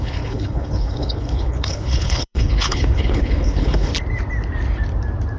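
Low wind rumble on the microphone with scattered light crackles and clicks from handling a twig and dry leaves. The sound cuts out completely for a moment about two and a half seconds in.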